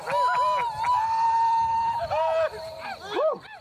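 High-pitched men's whoops and yelps, war-cry style, rising and falling, with one long held cry about a second in; they thin out near the end.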